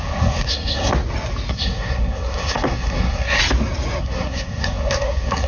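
A large flat hoof-trimming blade cutting into a donkey's hoof resting on a wooden block: a few sharp cracks a second or two apart, the two loudest in the first half, over a low steady hum.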